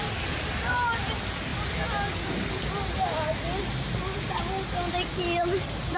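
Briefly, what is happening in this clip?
Steady outdoor hiss of an open town square.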